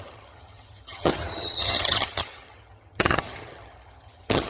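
Dominator 'Scream and Shout' 500-gram, 25-shot fireworks cake firing three loud shots: about a second in, about three seconds in, and near the end. The first shot is followed by a whistle that falls in pitch. The echo dies away between the shots.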